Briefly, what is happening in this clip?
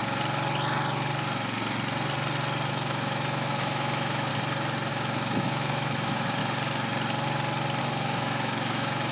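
Kohler 25 hp gas engine of a small 25-cubic-foot feed mixer running steadily while the mixer turns over chopped hay.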